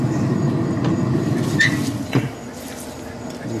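Steady low rumble, then a click and a thump about two and a half seconds in as the pellet smoker's steel lid is swung shut; after the thump the rumble is much quieter.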